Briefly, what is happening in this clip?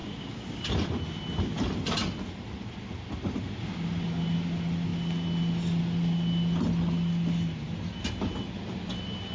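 Mercedes-Benz Econic refuse lorry with a Geesink rear-loader body.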